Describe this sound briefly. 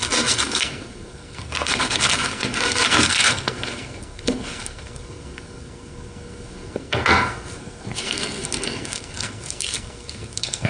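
Knife sawing back and forth through the crisp toasted crust of a sandwich roll on a paper plate, in uneven runs of scraping strokes.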